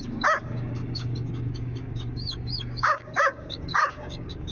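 Kohati Gultair dog barking: one bark about half a second in, then three quick barks close together near the end.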